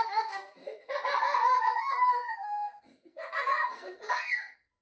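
Laughter in three long bursts, cutting off suddenly near the end.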